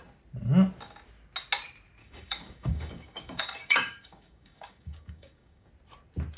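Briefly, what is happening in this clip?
Scattered metallic clinks and knocks from hands and tools on the KTM 1190 RC8 R's V-twin engine as its cylinder head is worked loose.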